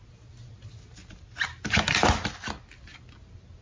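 Tarot cards being handled: a short flurry of papery rustling and snaps about two seconds in as a card is drawn from the deck and laid onto the spread.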